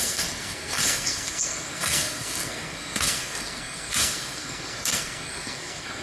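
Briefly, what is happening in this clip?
Machete slashing through grass and brush.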